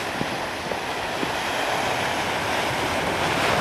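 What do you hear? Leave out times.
Sea surf washing against a rocky shore: a steady rushing hiss, with light wind on the microphone.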